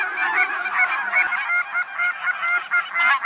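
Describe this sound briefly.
A large flock of snow geese honking overhead in a dense, continuous chorus.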